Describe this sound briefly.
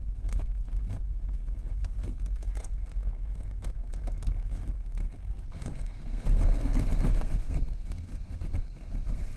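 Micro RC rock crawler with a brushless motor climbing slowly over stone steps: the drivetrain runs under a steady low hum while the tires and chassis give a string of small clicks, knocks and scrapes on the rock.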